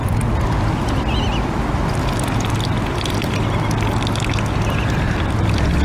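Muscovy ducklings dabbling in wet mud, their bills making many small rapid clicks, with a brief faint peep about one and a half seconds in.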